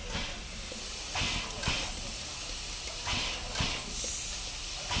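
Tkt48 steam tank locomotive working slowly: repeated bursts of hissing steam with low thumps, several of them paired about half a second apart, over a steady hiss of escaping steam.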